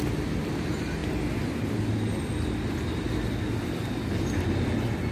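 Outdoor ambience: a steady low rumble of distant road traffic.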